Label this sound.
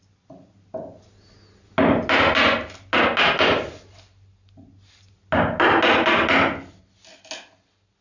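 hand saw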